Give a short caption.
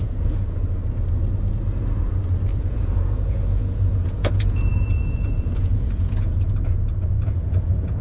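Engine and road noise inside a moving car's cabin, a steady low rumble.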